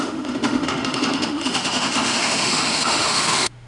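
Genie 6172 wall-mounted garage door opener running as it starts to close the door, shaking the torsion shaft to feel the bounce in the springs, its check that the door isn't stuck at the top. The steady mechanical buzz cuts off suddenly near the end.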